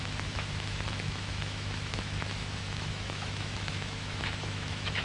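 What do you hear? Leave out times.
Steady hiss and low hum of an old film soundtrack.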